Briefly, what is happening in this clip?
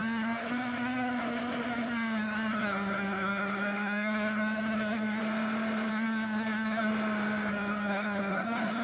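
FPV quadcopter's motors and propellers whining steadily.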